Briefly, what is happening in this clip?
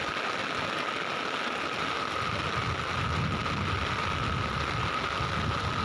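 Heavy rain falling steadily and drumming on an umbrella overhead.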